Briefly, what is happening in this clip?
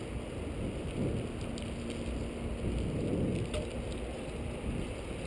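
Bicycle riding along an asphalt path: a steady low rumble of tyre and wind noise on the handlebar camera's microphone, swelling and easing with the gusts.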